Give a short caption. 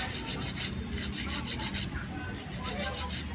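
A nail file rasping across fingernails in quick, repeated back-and-forth strokes.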